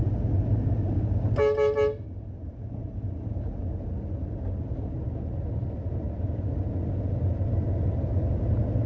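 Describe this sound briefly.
Heavy concrete truck engine running steadily with a low rumble.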